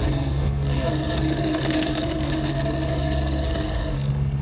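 Outboard motor running steadily as the small boat moves under way, with a continuous rush of wind and water over it.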